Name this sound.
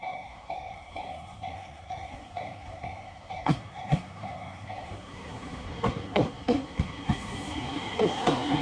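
train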